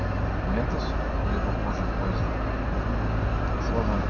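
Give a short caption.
Steady road and engine noise inside a moving car's cabin, with a deep low rumble and tyre hiss, plus a few light clicks.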